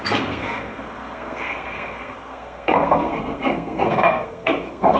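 Handling noise from a large carbon-fiber rear wing being worked onto its chassis mounts: faint shuffling at first, then from about halfway a quick run of rubbing and knocking strokes.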